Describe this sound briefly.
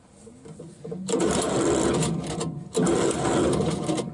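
Small gas engine on a wheel-line irrigation mover being coaxed to start with starting fluid.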